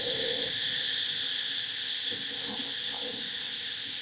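Steady, high-pitched drone of an insect chorus. A short held call sounds in the first second, and brief voice-like calls come about two and a half seconds in.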